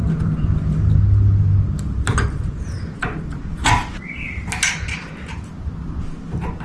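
A few light metallic clicks and taps as a short steel strip is handled and set against a steel plate held in a bench vise, over a steady low hum. A couple of faint bird chirps sound in the background.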